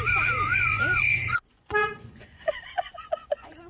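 A wavering high whine over a steady pulsing chirp, cut off about one and a half seconds in. Then a short car horn toot, the loudest sound, followed by a person's voice.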